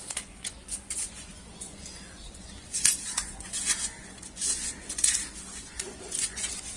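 A sheet of paper rustling and sliding on a table as hands shift and smooth it, in several short brushing scrapes.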